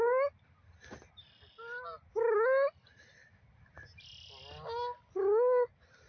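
Canada goose honking repeatedly, about seven short honks a second or so apart, each sliding up in pitch.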